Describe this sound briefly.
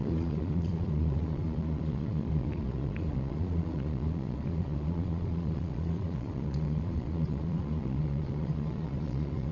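Steady low machine hum, like a motor or engine running, swelling slightly at times, with a few faint ticks.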